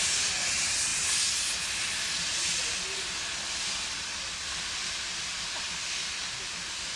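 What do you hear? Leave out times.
Steam locomotive pulling a train away.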